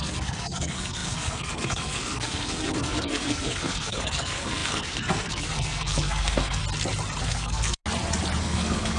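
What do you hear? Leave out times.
Water trickling steadily, with a low hum underneath.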